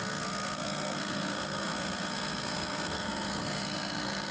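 Brookstone ultrasonic jewelry cleaner running a cleaning cycle in a tank of tap water: a steady electric buzzing hum made of several even tones.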